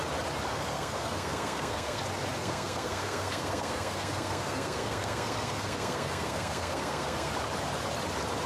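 Steady rushing noise of waves and wind by open water, without distinct events.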